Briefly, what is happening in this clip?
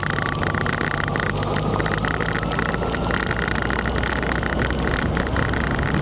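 Motorcycle engine running as the bike rides along slowly.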